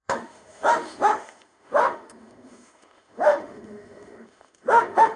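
Siberian huskies barking during rough play: about six short pitched barks, starting after a brief silence, two of them in quick pairs.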